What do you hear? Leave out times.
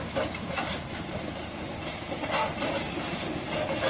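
Tractor running while its rear-mounted ripper tine tears up old asphalt, with crunching and clattering of breaking chunks.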